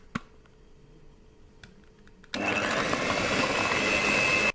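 Electric hand mixer switched on about halfway through, beating eggs, sugar and vanilla in a plastic bowl. It runs steadily with a high whine for about two seconds, then cuts off abruptly. A single light click comes a fraction of a second in.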